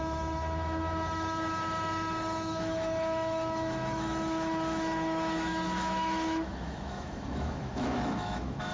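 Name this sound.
air horn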